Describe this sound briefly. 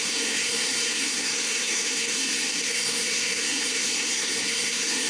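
Steady drone of workshop machinery and ventilation.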